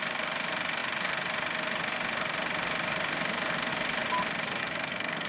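A steady mechanical running noise with a fast, even rattle, unchanging throughout.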